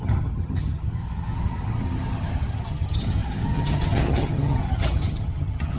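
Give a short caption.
Diesel garbage truck revving its engine to drive the hydraulic packer as it compacts a heavy load of yard waste; the engine swells and eases several times, with rising and falling hydraulic whines, a few clunks and brief air hisses.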